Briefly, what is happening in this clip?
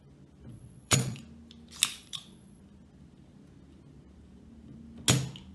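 Spring-loaded desoldering pump (solder sucker) firing on a crossover board's solder joints.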